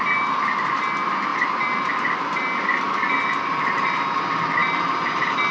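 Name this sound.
model train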